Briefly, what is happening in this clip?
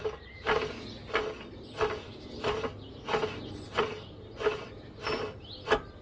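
Threaded collar of a Faema MPN coffee grinder being screwed into its housing by hand.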